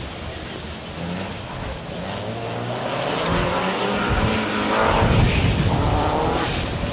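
Mercedes 190E rally car's engine revving hard under acceleration, its pitch rising as it draws nearer and loudest about four and a half seconds in.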